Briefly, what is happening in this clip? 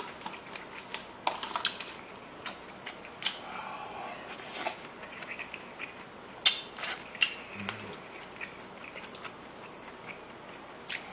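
Close-up eating sounds: chewing and slurping, with scattered sharp clicks of a plastic spoon against a plastic cup and containers.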